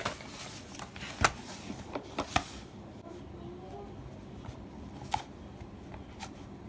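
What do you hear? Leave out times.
A black plastic sheet crinkling and rustling as it is handled and folded.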